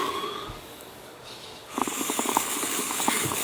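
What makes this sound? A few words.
dab rig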